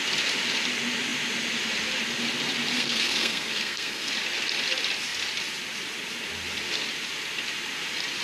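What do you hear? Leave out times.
Storm of downburst strength.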